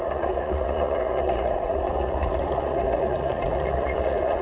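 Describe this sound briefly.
G scale model train running along outdoor track, heard up close from aboard the train: a steady rattling hum of the wheels on the rails and the drive gearing, with an occasional sharp click.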